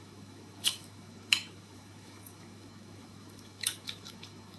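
Kissing and lip smacking: a few short, wet mouth clicks, about a second in, again half a second later and once more near the end, over a steady low hum.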